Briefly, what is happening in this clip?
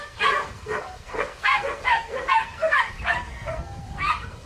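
Jagdterriers barking at a wild boar at bay.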